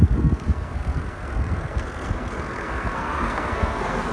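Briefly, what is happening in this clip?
Wind buffeting a phone's microphone on a moving bicycle, a gusty rumble.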